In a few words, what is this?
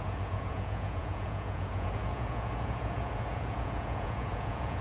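motor car engine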